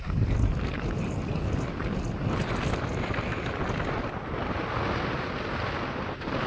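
Wind buffeting the microphone of a phone carried on a moving motorcycle: a loud, steady rush with a low rumble.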